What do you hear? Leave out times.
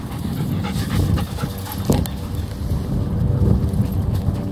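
Dogs playing and panting.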